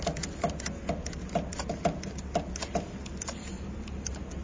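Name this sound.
metal clinking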